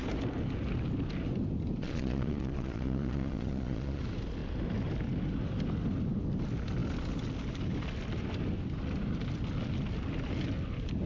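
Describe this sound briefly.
Steady rumble of wind on an action camera's microphone and mountain-bike tyres rolling over a dirt and rock trail at speed, with short clicks and rattles from the bike over rough ground.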